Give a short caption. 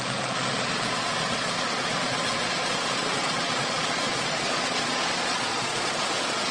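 Walk-behind rice reaper's small petrol engine running steadily under load while its cutter bar mows standing rice.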